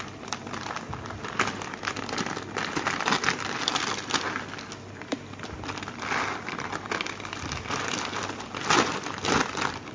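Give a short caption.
Plastic Neoguri instant-noodle packet crinkling and rustling as it is handled and opened.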